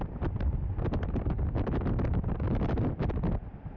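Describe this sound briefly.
Gale-force storm wind buffeting the microphone aboard a ship.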